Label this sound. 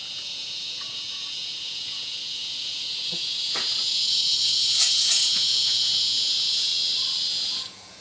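insect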